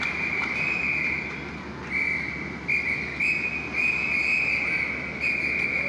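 A shrill, high whistle tone sounding in a string of long held notes, each about half a second to a second, with short breaks and small steps in pitch between them.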